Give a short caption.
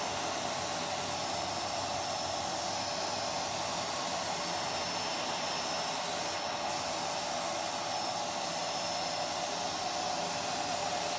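Vacuum cleaner running steadily, its hose nozzle sucking sawdust off a wooden floor: a rush of air with a steady whine over it.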